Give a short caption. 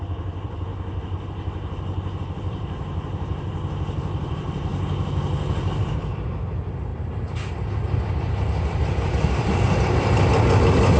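DE24000-class diesel-electric locomotive with a Pielstick 16 PA4 V185 engine approaching with empty flat wagons, its engine rumble growing steadily louder.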